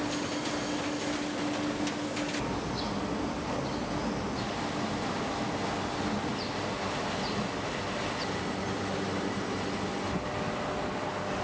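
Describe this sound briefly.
Tennis ball production machinery running.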